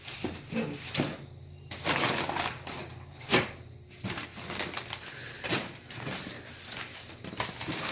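Brown kraft packing paper rustling and crumpling as hands dig through a cardboard shipping box, with irregular crackles and light knocks of the cardboard.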